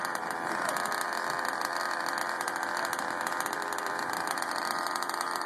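Gas-powered FG RC drag car's small two-stroke engine idling steadily with the car at a standstill.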